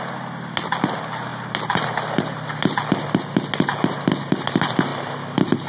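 Irregular sharp pops of blank small-arms fire, coming in quick clusters of several a second, over a steady low drone.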